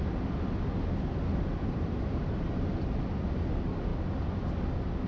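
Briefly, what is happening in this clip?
Steady low drone inside the cab of a Scania R580 truck under way: its V8 diesel engine running at an even cruise with road noise from the snow-packed surface.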